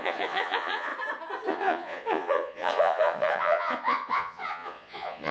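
People laughing, starting with a quick run of rapid laughs.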